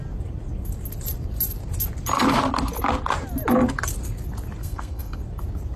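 Brief metallic jangling: a quick run of small jingles and clinks over about two seconds, starting about two seconds in, over a steady low hum.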